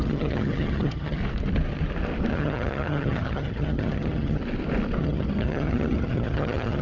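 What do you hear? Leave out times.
Mountain bike descending rocky singletrack: tyres crunching over gravel and stones, the bike rattling with many sharp knocks, and wind on the microphone.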